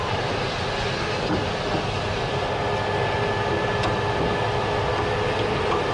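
Freight train of railway flatcars rolling slowly by, a steady rumble with thin wheel-squeal tones held above it. Two sharp clanks about one and a half and three and a half seconds in.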